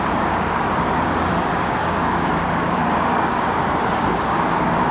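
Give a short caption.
Steady outdoor river ambience: an even background hiss.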